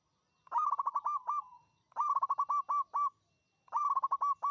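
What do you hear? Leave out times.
Zebra dove (perkutut) cooing.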